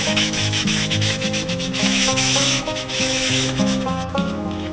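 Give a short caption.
A cloth rubbed hard back and forth over a cardstock strip, quick scraping strokes that press the spine covering down flat onto the bound sheets.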